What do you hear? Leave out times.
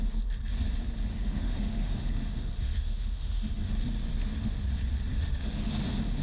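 Steady wind rushing over the microphone on top of low road rumble from a vehicle moving at speed downhill.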